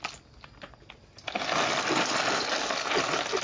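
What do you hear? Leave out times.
Live snails poured from a plastic bucket into plastic trays, their shells clattering and rattling against each other and the tray. Two long pours.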